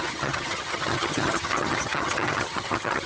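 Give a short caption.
An Indian Railways express passenger coach running at speed, heard from its open doorway: a steady rush of wind and rolling wheels on the rails, with rapid clattering throughout.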